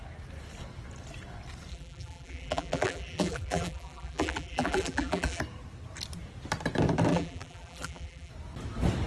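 A metal utensil knocking and scraping against a plastic container as raw sliced beef is pushed out of it onto salad greens: a run of sharp irregular taps through the middle, then a softer rustle near the end.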